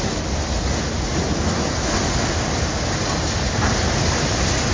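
Autorack cars of a manifest freight train rolling past at speed: a steady, deep rumble of wheels on rail with no separate clacks. Wind buffets the microphone.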